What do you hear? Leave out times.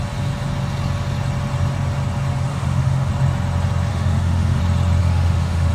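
Diesel engine of a Freightliner Condor garbage truck with a McNeilus automated side-loader body, idling low while the truck creeps forward, with a steady whine running over it. A few short air-brake hisses and brief high chirps come through at intervals.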